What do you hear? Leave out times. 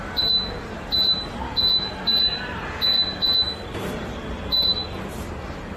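Key-press beeps from a Philips OTG oven's touch control panel: about eleven short, high beeps at an uneven pace, one for each press as the cooking timer is stepped down a minute at a time.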